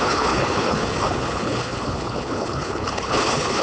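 Steady wind and sea noise heard from a boat on open water, swelling briefly near the end.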